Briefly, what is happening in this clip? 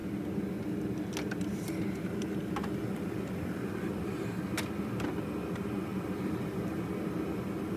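Space heater running with a steady low drone, with a few sharp metal clicks as a 13 mm nut is worked off the A/C line block on the expansion valve.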